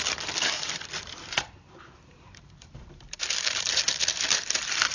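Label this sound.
packing paper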